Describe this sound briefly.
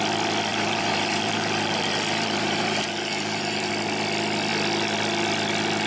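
Farmall H tractor's four-cylinder engine running steadily under load while pulling a weight-transfer sled.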